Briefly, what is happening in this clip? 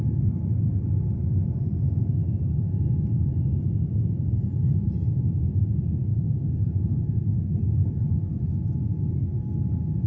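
Boeing 787's jet engines at high thrust on takeoff, heard from inside the passenger cabin as a loud, steady, deep rumble.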